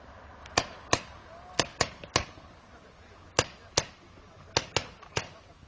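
Paintball markers firing: about a dozen sharp pops at an irregular pace, some in quick pairs.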